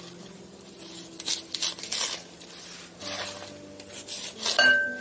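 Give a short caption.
Spring cabbage leaves rustling and being sliced and handled in a glass bowl.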